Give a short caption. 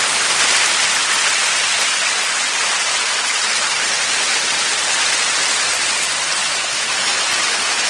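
Water from a man-made backyard waterfall splashing and trickling over stone steps into a pond, a steady rushing hiss.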